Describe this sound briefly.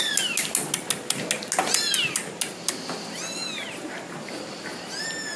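Baby kittens mewing repeatedly in short, thin, high-pitched cries.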